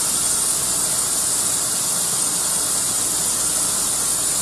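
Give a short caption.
Kitchen tap running steadily into the sink, an even hiss of water.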